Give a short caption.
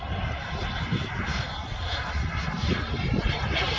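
Radio-controlled F-86 Sabre model jet passing overhead.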